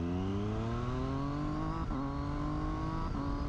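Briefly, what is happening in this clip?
Triumph Daytona 675R's three-cylinder engine accelerating hard away from a stop, its pitch climbing steadily.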